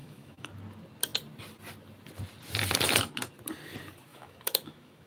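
Handling noise from a phone held close to the microphone: scattered light taps and clicks, with a brief louder rustle about two and a half seconds in.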